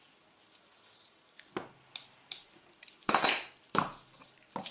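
Hard parts and tools clinking and clattering as they are handled and set down on a workbench during assembly of an extruder: quiet at first, then about half a dozen sharp knocks, the loudest about three seconds in.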